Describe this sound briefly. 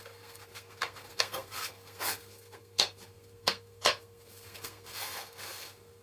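Laminate and MDF boards and an aluminium rail being handled and slid against each other on a workbench.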